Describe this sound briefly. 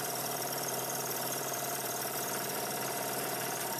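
Scroll saw running while cutting a small piece of wood, a steady motor-driven buzz.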